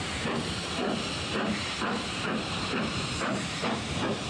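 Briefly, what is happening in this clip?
LMS Black Five steam locomotive hissing steam while standing.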